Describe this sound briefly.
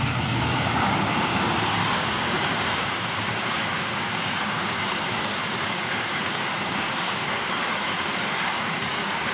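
A passenger train hauled by a CC 206 diesel-electric locomotive passing at speed.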